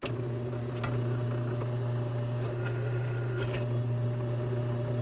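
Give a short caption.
A few metallic clinks and knocks.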